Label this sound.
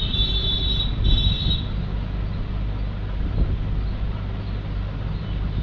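background noise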